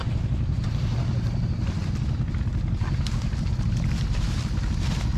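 Small boat's engine running steadily, a low drone with a few faint clicks over it.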